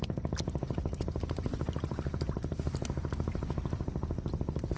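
A small engine running steadily with a rapid, even chug. A few light clicks and clatters sound over it.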